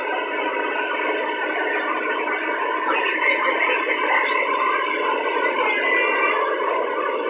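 Steady road and engine noise inside a vehicle cab cruising at highway speed.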